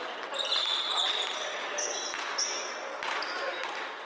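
Basketball shoes squeaking on a wooden gym floor, several short high squeaks in the first three seconds, with a few sharp thuds of a basketball bouncing and players' voices underneath.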